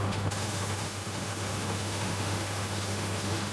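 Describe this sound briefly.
Shrimp pancake batter frying in oil on a flat griddle: steady sizzling with many small scattered crackles and pops over a steady low hum.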